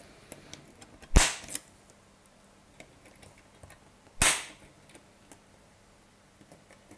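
Two sharp snaps about three seconds apart: a hand-held rivet removal tool pressed onto keyboard rivets in a MacBook's aluminium top case, popping each rivet off.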